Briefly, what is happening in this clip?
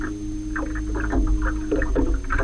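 Small boat on the water: water slapping and knocking against the hull.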